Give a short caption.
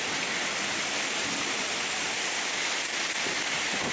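Heavy rain pouring down in a thunderstorm, a steady dense hiss.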